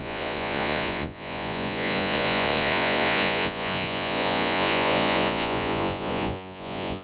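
Boeing 747's four jet engines on final approach, passing low overhead with gear down: a loud rush of jet noise that builds and then eases, with a high fan whine that drops in pitch as it goes past.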